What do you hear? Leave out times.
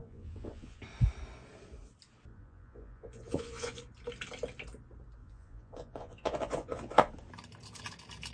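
A drinking glass and a plastic blender jar being handled on a kitchen counter: a few sharp knocks as they are set down, with liquid sloshing and dripping between them.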